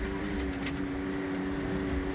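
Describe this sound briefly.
Side-by-side UTV engine running steadily over the rumble of tyres on a dirt trail.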